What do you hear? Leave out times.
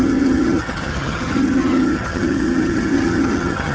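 Dirt bike engine revving up and down as it rides a trail.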